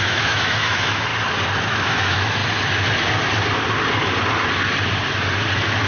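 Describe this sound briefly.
Diesel-electric freight locomotives hauling a train: a steady low engine drone over the even rumble of the train rolling by.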